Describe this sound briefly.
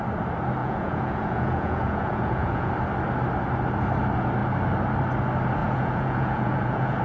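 Steady highway traffic: the continuous hiss and rumble of tyres and engines of cars and trucks passing, with a low drone underneath.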